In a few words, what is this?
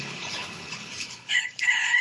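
rooster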